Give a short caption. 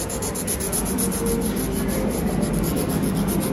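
A hand-held nail file rubbing back and forth over fingernails.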